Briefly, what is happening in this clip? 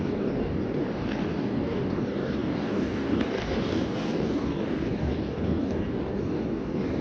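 Fast-flowing river rushing and churning over a riffle, a steady low rush of water mixed with wind buffeting the microphone.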